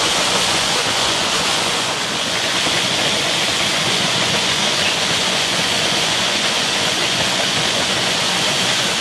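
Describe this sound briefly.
A stream rushing over rocks, a steady even rush of water.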